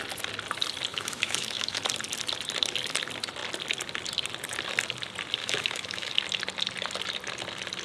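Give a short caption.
Frankfurter sausages sizzling in hot oil in a non-stick frying pan, a steady dense crackle of fine pops throughout.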